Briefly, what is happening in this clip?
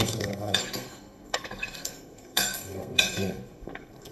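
A metal spoon clinking against a soup bowl while soup is eaten, with sips from the bowl.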